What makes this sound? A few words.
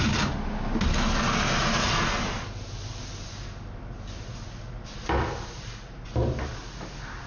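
washing machine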